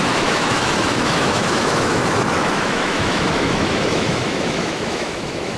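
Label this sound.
sea waves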